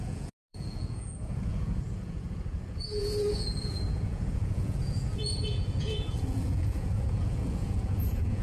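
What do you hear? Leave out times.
Busy street-market ambience.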